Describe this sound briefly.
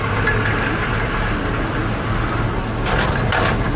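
Heavy diesel earthmoving machinery running with a steady low engine drone. A few sharp knocks come through.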